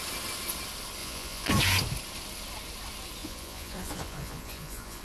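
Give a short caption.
Vehicle engine idling steadily.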